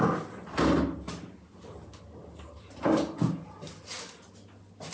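A handful of sharp knocks and bumps from things being handled on a bathroom counter, the loudest about a second in. Near the end a spray bottle starts to hiss.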